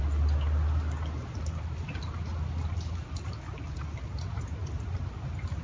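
Water dripping in scattered, irregular drops over a low steady rumble that is strongest in the first second.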